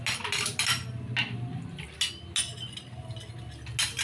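Metal ladle clinking and scraping against the side of a wok while stirring seasoning into soup broth: a string of irregular sharp clinks, two louder ones near the end.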